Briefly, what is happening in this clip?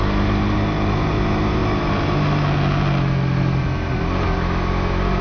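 Suzuki GSX-R150's 147cc single-cylinder engine running while riding, its note rising and falling with the revs.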